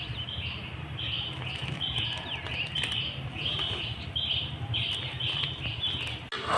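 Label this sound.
bird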